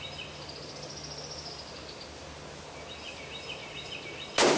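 Birds chirping in the background, then near the end a single rifle shot from a Swiss K31 (7.5 mm), a sharp crack whose report echoes and fades.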